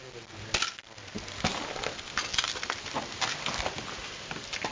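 A run of irregular sharp clicks and snaps, several a second.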